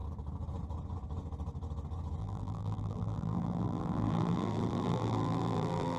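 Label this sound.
drag car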